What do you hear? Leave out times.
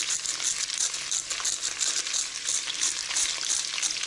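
Hungarian smoked bacon and cooked pasta frying together in a pan: a steady dense sizzle with many small crackles and pops.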